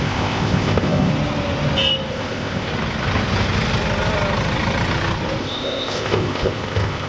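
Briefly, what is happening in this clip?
Tractor engine running steadily while driving along a road.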